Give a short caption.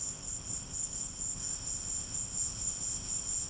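Crickets chirping in a steady, even rhythm: a high-pitched pulsing trill that does not let up.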